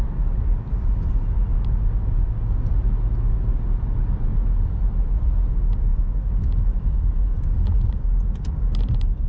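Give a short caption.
Car driving, heard from inside the cabin.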